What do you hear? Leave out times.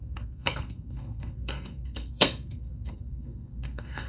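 Handling noise from a metal Blu-ray SteelBook case: a few sharp clicks and taps.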